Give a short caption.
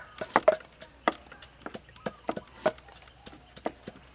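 Cleavers chopping carrots on wooden chopping blocks: irregular sharp knocks of the blade hitting the wood, sometimes several in quick succession.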